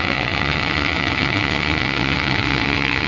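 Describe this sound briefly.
Dump truck's diesel engine running steadily while its hydraulic hoist raises the loaded bed to tip out soil.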